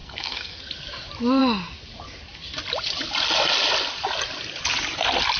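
Hands splashing and sloshing in shallow water among grass while feeling for fish, loudest in a run of sharp splashes near the end. A short vocal sound comes about one and a half seconds in.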